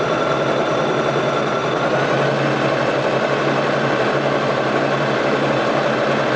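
Brother BM2800 sewing machine running steadily, stitching a straight gathering seam with the upper thread held back by hand. Its motor whine steps up a little in pitch about one and a half seconds in.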